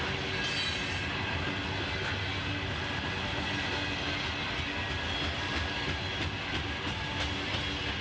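Freight train rolling past, a steady rumble of cars and wheels on the rails with some clickety-clack.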